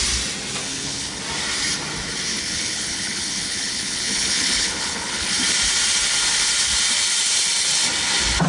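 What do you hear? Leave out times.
Narrow-gauge steam locomotive hissing steam in uneven surges, with a few sharp metallic clunks.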